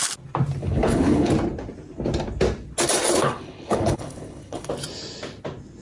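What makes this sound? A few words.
dog kibble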